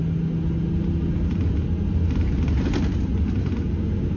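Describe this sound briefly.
Scania Irizar Intercentury 12.32 bus heard from inside the cabin on the move: a steady low engine drone with road rumble, its note shifting a few times as the bus changes speed.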